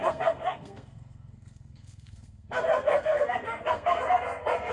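Rapid short animal calls that bend up and down in pitch, stopping about a second in and starting again near the middle after a gap of about two seconds, over a steady low hum.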